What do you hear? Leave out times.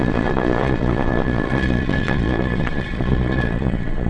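Falcon 9 first stage's nine Merlin 1D engines running in ascent, a dense steady rumble with a thin high whine over it; stage 1 propulsion is nominal.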